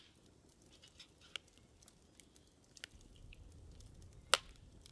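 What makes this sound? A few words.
cooking utensils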